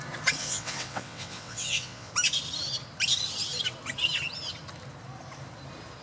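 A macaque infant squealing: a run of about five shrill, high-pitched cries that sweep up and down in pitch, bunched over about four seconds, as a young macaque pulls at it while it clings to its mother.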